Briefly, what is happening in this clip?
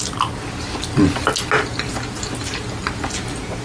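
A person biting and chewing fried chicken and a cheesy rice side dish: many small sharp crunches and wet mouth clicks.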